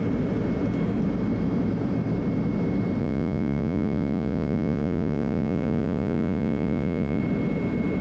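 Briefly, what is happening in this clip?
Jet airliner cabin noise while climbing after takeoff: a steady, even roar of the engines and airflow heard from inside the cabin, with a thin steady whine above it.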